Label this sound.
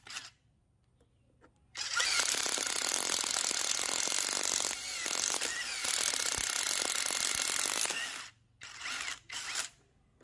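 impact driver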